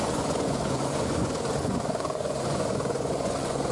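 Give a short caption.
Single-engine helicopter hovering low and lifting an underslung load on a long line, its rotor and turbine running steadily.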